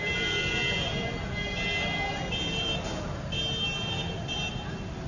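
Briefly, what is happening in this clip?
Vehicle horns honking in short and longer blasts through the din of a street crowd.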